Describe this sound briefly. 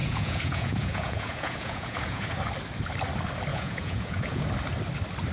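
Wind buffeting the microphone in an uneven low rumble, with light splashing of shallow water as someone wades through it.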